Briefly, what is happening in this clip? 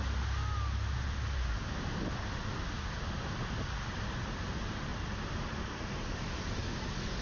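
The Rhine Falls' water thundering down, heard from a boat in the churning white water below it: a loud, steady rushing roar.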